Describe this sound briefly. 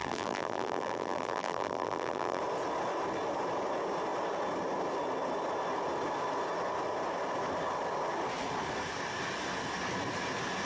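Passenger train running at speed along the track: a steady rumble of wheels on rail with a steady whine over it, heard from inside the leading cab.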